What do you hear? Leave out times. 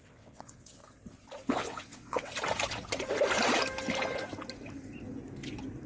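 Hands and feet working through wet mud and shallow muddy water in a drained ditch.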